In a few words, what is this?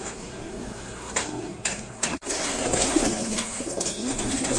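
pigeon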